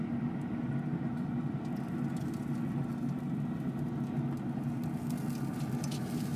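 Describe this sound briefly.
Steady hum of a Traeger pellet grill's fan running, with scattered clicks and crackles as lamb chops are turned over on the hot grate with tongs.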